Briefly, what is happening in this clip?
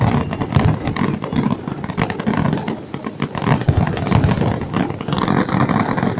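Aerial fireworks exploding.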